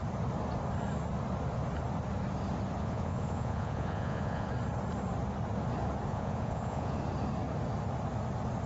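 Steady low outdoor rumble with a flickering texture, with faint short high-pitched chirps every second or two and a single click just after the start.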